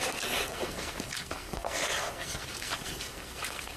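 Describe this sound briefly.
Close-miked eating sounds: chewing and biting with many short, wet mouth clicks, and fingers mixing rice with fish curry.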